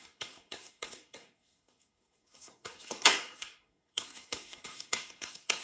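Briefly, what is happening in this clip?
A deck of tarot cards being shuffled overhand in the hands: quick runs of card-edge flicks and slaps, in three bursts with short pauses between.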